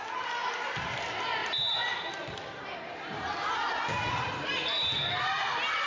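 A volleyball bouncing several times on a hardwood gym floor, with players' voices calling out.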